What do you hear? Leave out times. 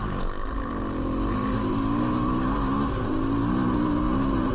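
Four-stroke single-cylinder dirt bike engine being ridden, its revs rising and falling with the throttle, over a constant low wind rumble on the microphone.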